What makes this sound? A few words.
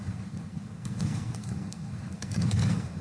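keyboard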